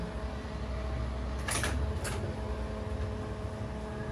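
A steady low hum with a couple of short, sharp clicks about two seconds in.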